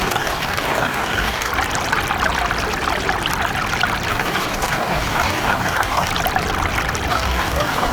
Maribor, Mestni park, water flows from a small canal into a pond
(Son PCM D50 inernal mics)